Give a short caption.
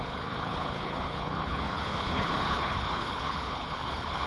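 2007 Yamaha Royal Star Tour Deluxe's V4 engine pulling away.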